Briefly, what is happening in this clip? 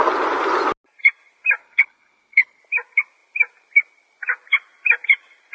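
A run of different bird calls, one clip after another. First a rapid clicking rattle.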